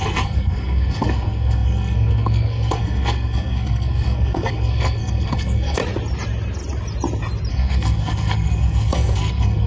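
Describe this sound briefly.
Tennis rally on a clay court.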